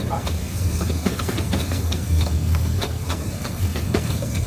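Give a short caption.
Food sizzling in deep hot oil in a large wok, with a metal spatula scraping and clinking against the wok again and again. A steady low hum runs underneath.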